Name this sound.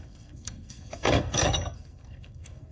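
ratchet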